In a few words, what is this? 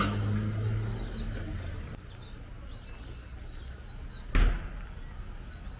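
car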